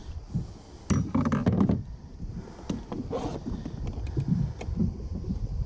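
Knocks and scuffs on a plastic fishing kayak's deck as a freshly caught grouper is handled on board, with a louder clatter about a second in and a few sharp clicks after it, over a steady low rumble.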